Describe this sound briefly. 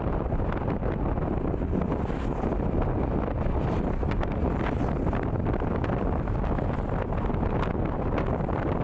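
Steady wind rush on the microphone of a rider on a moving Yamaha NMAX scooter, with the scooter's running and road noise blended underneath.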